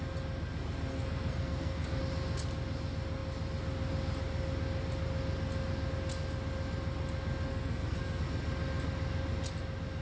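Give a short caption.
Steady low rumble of a running vehicle.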